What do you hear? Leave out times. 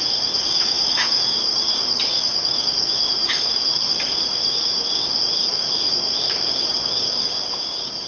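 A steady insect chorus, crickets and other insects.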